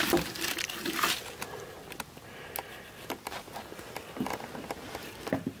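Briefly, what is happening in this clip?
Handling noise: rustling and crinkling with scattered clicks and knocks as a gloved hand and jacket sleeve move about against a wall.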